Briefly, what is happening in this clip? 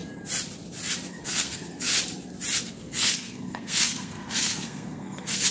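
Long-handled broom sweeping a wet concrete floor.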